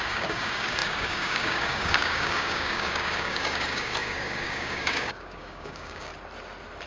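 Honda Civic sedan rolling slowly up a gravel driveway, its tyres crunching on the gravel, with a few low thumps near the start. The crunching cuts off abruptly about five seconds in, leaving a quiet outdoor background.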